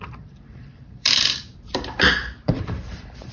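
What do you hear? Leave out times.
Small clicks, taps and scrapes of a screwdriver and tiny screws against the metal frame of a laptop as its hinge screws are taken out.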